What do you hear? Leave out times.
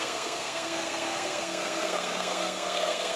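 Makita JR3000V corded reciprocating saw running and sawing through a wooden board, a steady motor tone with rasping blade noise.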